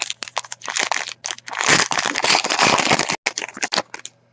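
Trading-card pack wrapper being torn open and crinkled in the hands: a run of crackling rustles, loudest about one and a half to three seconds in, stopping about three and a half seconds in.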